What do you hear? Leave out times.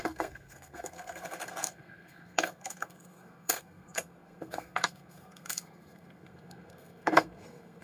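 Scattered clicks and metallic clinks of a cordless angle grinder being handled and taken apart: side handle, guard and flange parts knocking against each other and on a wooden bench.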